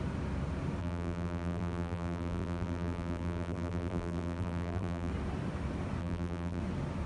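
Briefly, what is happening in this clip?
Cruise boat's engine running steadily: a low drone under an even rushing noise of wind and water.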